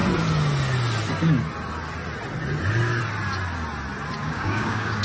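A Toyota Land Cruiser 70-series engine revs under load while the truck struggles in deep, flowing floodwater. The engine pitch falls in the first second, then holds with small rises, over the rush of muddy water. The struggle is taken to mean the truck has no differential locks.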